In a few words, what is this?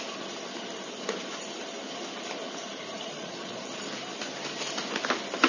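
paper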